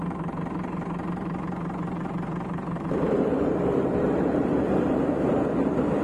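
Manitou TLB 740S backhoe loader's diesel engine running steadily at its 650 rpm idle while the loader arm lifts. About three seconds in it is throttled up to 2200 rpm and runs noticeably louder as the loader keeps lifting.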